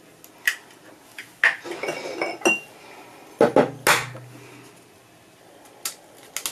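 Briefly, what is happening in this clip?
Eggs cracked one after another against the rim of a stainless-steel saucepan: a series of sharp taps and clinks of shell on metal.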